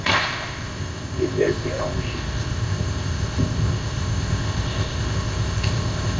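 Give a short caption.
Hammer driving felling wedges into the cut of a poplar being felled.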